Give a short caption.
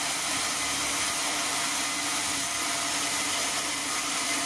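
Sawmill machinery running steadily, with a dense hum of steady tones over a noisy hiss.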